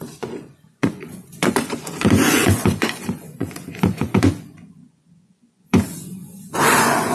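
Handling noise from a plastic solar panel and its coiled cable being moved about on a desk: clicks, knocks and rustles in two bouts, with a pause of about a second between them.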